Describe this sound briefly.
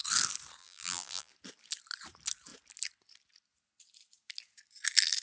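Close-up crunching of cornflake cereal with yogurt being chewed.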